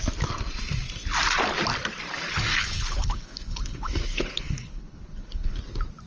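Water lapping and gurgling against a canoe hull, with small drips and splashes now and then.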